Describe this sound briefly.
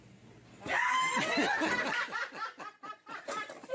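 A group of people laughing hard.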